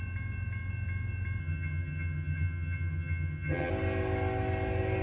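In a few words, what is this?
train horn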